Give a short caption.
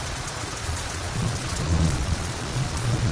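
Steady rain falling in a thunderstorm, with thunder rolling several times.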